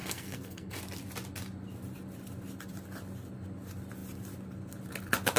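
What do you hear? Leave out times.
Plastic mailer bag crinkling and tearing as it is opened by hand.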